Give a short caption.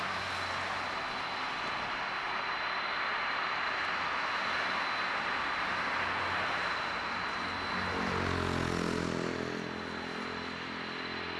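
A Boeing 747-400F's four jet engines running at taxi power as the freighter turns on the runway: a steady roar with a constant high whine.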